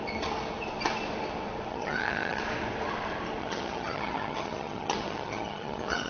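Badminton rally sounds: a few sharp racket strikes on the shuttlecock and short squeaks of court shoes on the floor, over a steady hum.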